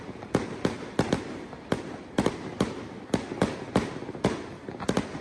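Fireworks display going off in quick, irregular succession: sharp bangs about three a second over continuous crackling.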